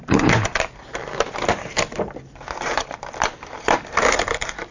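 Clear plastic blister packaging crinkling and crackling as its tape is cut with a utility knife and the toy trucks are lifted out of their plastic tray, with scattered clicks and one sharp snap just before four seconds in.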